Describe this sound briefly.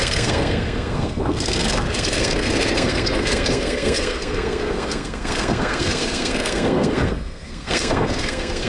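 Wind buffeting the microphone of a GoPro on a mountain bike descending a dirt singletrack, over the rumble of the tyres and the rattle of the bike on rough ground.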